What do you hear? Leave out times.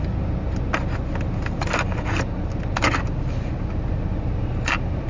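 Plastic buttons and the cassette slot door of a CD/cassette car stereo being pressed.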